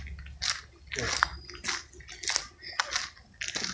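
Footsteps crunching on a gravel path at a steady walking pace, about one step every two-thirds of a second.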